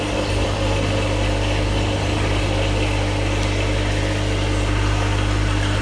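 Steady low hum of an aquarium air pump driving a sponge filter, unchanging throughout.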